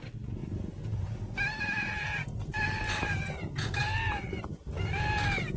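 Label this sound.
kitten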